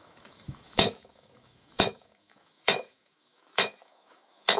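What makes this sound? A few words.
sledgehammer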